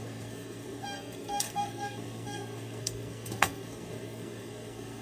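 Industrial sewing machine's motor humming steadily at rest while the fabric is set under the presser foot, with a few sharp clicks from handling at the machine, the loudest a little past halfway.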